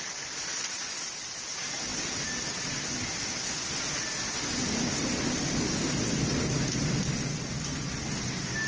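Heavy thunderstorm rain pouring steadily, with a low rumble building from about one and a half seconds in and strongest in the second half.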